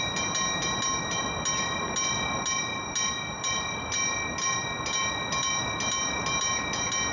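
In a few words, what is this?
level crossing bell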